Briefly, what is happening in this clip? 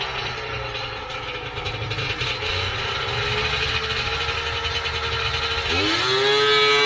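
Polaris Indy 650 snowmobile's triple-pipe two-stroke triple running steadily at a distance.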